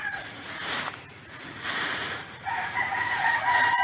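Rooster crowing: the end of one held crow fades out at the start, and a second long, steady crow begins near the end, with a soft hiss between.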